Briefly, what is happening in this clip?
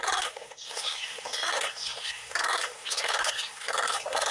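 Hammer driving small nails through a thin hardboard back panel into a cabinet frame.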